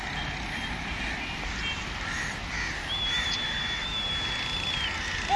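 Crows cawing faintly over a steady low rumble. A thin, steady high whistle holds for about two seconds midway, and a short sharp sound comes just before the end.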